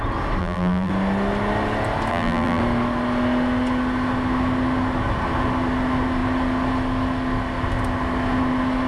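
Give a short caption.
The Lotus Exige S Club Racer's supercharged 3.5-litre Toyota V6 pulling on the road, heard from inside the cabin over loud road and tyre noise.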